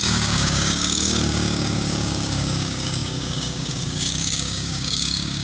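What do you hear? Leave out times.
Small ATV (quad bike) engines running steadily in a low drone as the quads circle a grass track.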